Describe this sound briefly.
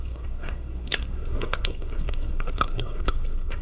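Close-miked chewing of a mouthful of boiled dumplings: soft, wet mouth clicks and smacks coming at an irregular pace.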